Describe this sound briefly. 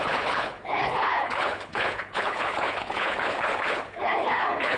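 A group of children clapping their hands, mixed with a hubbub of voices.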